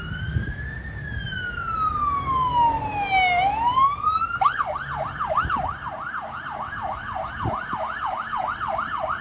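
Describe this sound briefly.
Police car siren on wail, sweeping slowly up and down in pitch and quickening.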